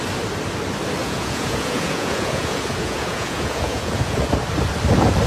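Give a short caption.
Typhoon-force wind and heavy rain.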